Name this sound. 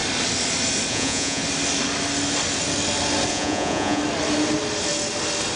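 train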